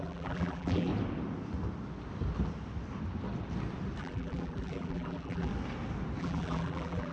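Steady rush of wind noise on a player-worn camera's microphone while skating on an ice rink, with a few knocks from play on the ice.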